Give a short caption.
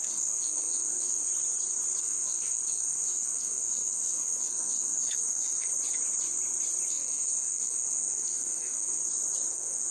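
A steady, high-pitched chorus of insects buzzing without a break, with a faint regular pulsing beneath it.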